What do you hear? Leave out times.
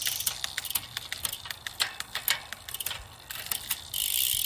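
Bicycle drivetrain turned by hand on a stand: the chain runs over a custom 10-speed cassette on a Capreo rear hub with a steady hiss that swells and fades in long stretches, broken by a few sharp clicks as the derailleur shifts through the gears.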